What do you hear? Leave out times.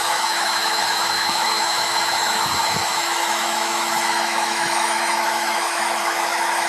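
Small CNC milling machine's spindle running at speed while its cutter mills a front panel: a steady high whine over a continuous cutting hiss, with a few faint knocks.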